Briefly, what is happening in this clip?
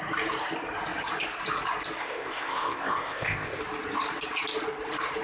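Bare hands squeezing and turning raw chicken pieces in a thick, wet spice marinade in a bowl, working the masala into the meat: faint, irregular squelches and small wet clicks.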